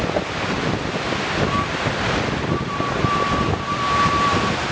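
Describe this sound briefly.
Wind-driven waves breaking on a shore, a steady rushing wash with wind buffeting the microphone. A thin faint whistle comes and goes several times over it.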